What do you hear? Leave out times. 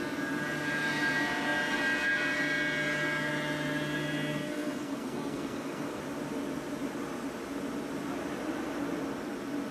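C.R. Onsrud 148HD25 Extreme Duty CNC machining center's spindle and end mill milling a circular groove in 3-inch-thick friction stir welded aluminum extrusion: a steady machine hum with a cutting whine.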